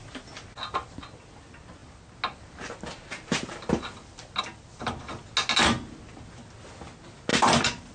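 Scattered light clicks and taps of metal hardware and plastic parts being handled while fitting the fan shroud's mounting bolts and rubber washers by hand, with two louder knocks, one about five and a half seconds in and one near the end.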